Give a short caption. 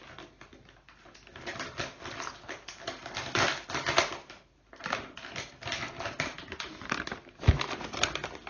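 Plastic toy packaging crinkling and rustling as it is handled and opened, in irregular bursts with many small clicks and taps.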